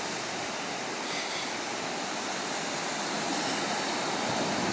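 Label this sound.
ocean surf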